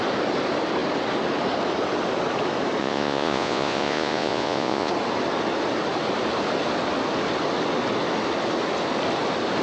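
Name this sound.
stream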